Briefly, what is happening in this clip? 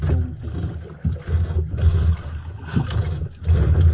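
A fishing reel being cranked and a jigging rod worked by hand: irregular clicks and knocks of handling over a steady low rumble, with a few short voice sounds.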